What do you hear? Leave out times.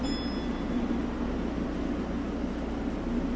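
Osaka Monorail train running on its track beam, heard from inside the cab.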